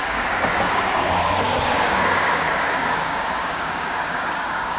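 Diesel train running in the distance as it approaches, a steady engine rumble.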